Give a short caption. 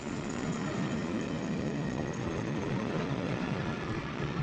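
A diesel-hauled charter passes through a station.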